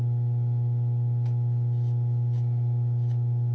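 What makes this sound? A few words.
scissors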